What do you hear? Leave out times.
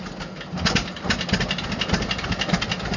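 John Deere Model D tractor's two-cylinder engine running with an even, rhythmic firing beat.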